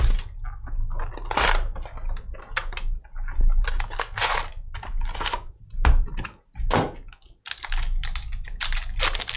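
Trading-card packaging and cards handled by hand: irregular rustles, crinkles and light clicks as a hobby box is opened and cards are pulled out and shuffled.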